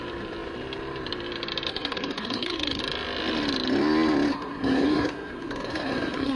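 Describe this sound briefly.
Dirt bike engine with the throttle closed.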